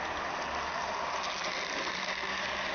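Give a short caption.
N gauge model train running on the layout: a steady whirr of the small locomotive motor with the wheels rattling along the track.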